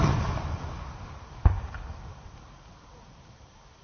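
Aerial firework shells bursting overhead: a loud boom just after the start and a second sharp bang about a second and a half later, each followed by a low rumble that dies away slowly.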